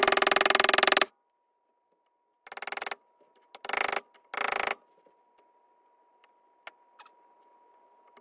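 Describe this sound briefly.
Wood chisel paring and scraping at a painted wooden door-frame trim in a run of short rasping strokes.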